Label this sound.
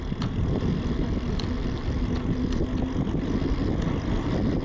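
bicycle riding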